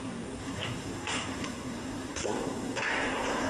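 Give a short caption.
Scattered sharp metal clicks and clinks from loudspeaker rigging hardware as locking pins and links are released to detach a d&b subwoofer from its flying frame.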